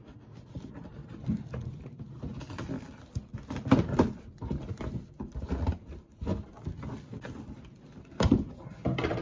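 Cardboard shipping box being opened by hand: the flaps and packing scraping, rustling and knocking in irregular bursts, loudest about three and a half seconds in and again near the end.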